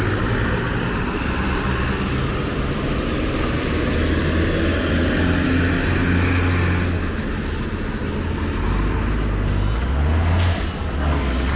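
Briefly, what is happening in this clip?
Busy street traffic: vehicle engines idling and running steadily.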